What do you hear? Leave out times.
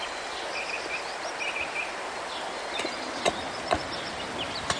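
Birds chirping over steady outdoor background noise.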